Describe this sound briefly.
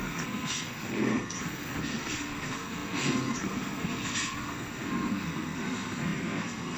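Electric commuter train running on the rails, heard from inside the front of the leading car: a steady rumble of wheels on track with a constant hum.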